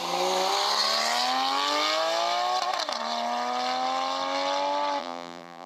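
Porsche 911 Targa's flat-six engine accelerating hard: revs climb for about three seconds, drop sharply on a quick upshift, climb again in the next gear, then fall away as it lifts off and fades into the distance near the end.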